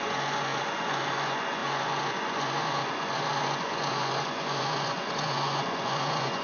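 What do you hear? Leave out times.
3D printer running mid-print: a steady whir and hiss with faint high whines.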